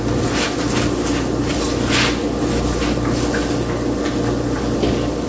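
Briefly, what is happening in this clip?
A spoon spreading ghee over a chapati in a cast-iron pan: faint, short scrapes.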